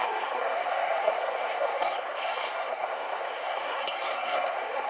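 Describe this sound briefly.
Electric potter's wheel running steadily while wet hands rub and shape the spinning clay walls of a tall vase, with a few faint clicks and taps scattered through.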